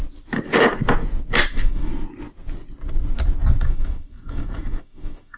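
Allen wrench turning small M3 screws into bearing clamps on an aluminium plate: irregular small clicks and scrapes of metal on metal, with hand-handling rustle and soft bumps.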